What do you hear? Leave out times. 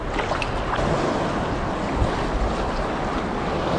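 Small surf waves washing steadily around a wading angler, with wind buffeting the microphone.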